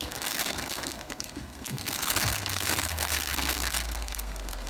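Clear plastic packaging bag crinkling and crackling as it is handled in the hands, dying down near the end.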